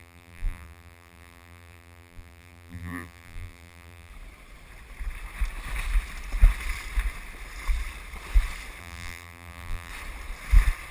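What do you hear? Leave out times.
Shallow river water sloshing and splashing around someone wading through it, over the steady rush of the current.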